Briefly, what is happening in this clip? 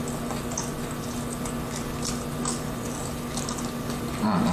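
Close-miked mouth sounds of eating fried chicken wings: biting and chewing, with scattered small wet clicks and crunches, over a faint steady hum.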